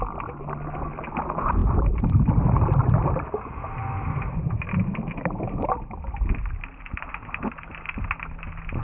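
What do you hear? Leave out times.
Scuba diver breathing through a regulator underwater.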